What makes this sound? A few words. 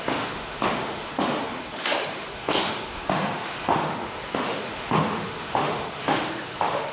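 footsteps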